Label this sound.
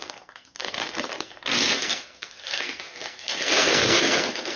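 paper bag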